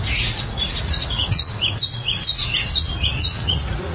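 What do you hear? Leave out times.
Cinereous tit (gelatik batu) singing.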